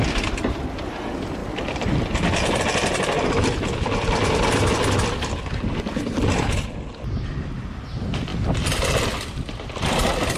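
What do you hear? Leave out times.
Mountain bike ridden over paving and stone steps, heard from a camera on the bike: tyres rumbling on stone, with the frame and parts rattling and knocking at irregular moments.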